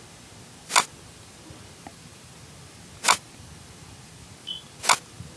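Four sharp computer mouse clicks, unevenly spaced, with near silence between them.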